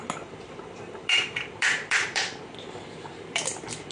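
A small spice jar being shaken and handled over a cooking pot: a few faint clicks, then a cluster of short, sharp, rattly strokes a little after a second in and two more near the end, over a steady low hiss.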